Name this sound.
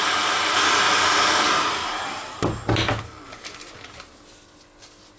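heat gun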